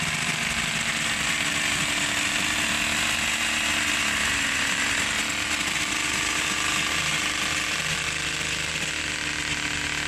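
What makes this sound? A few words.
motorcycle engine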